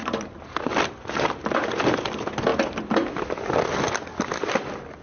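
Charcoal briquettes poured from a paper bag into an offset smoker's firebox, clattering onto the coals in a run of sharp knocks while the bag crinkles. The pouring stops shortly before the end.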